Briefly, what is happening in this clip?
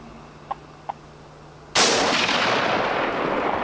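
Wild turkeys clucking softly.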